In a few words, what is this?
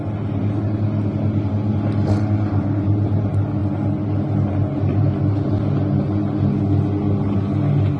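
motorboat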